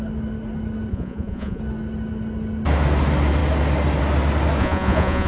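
Steady vehicle-interior hum with one held tone and a few faint clicks. About two and a half seconds in it cuts abruptly to a louder, deeper rumble with hiss over it.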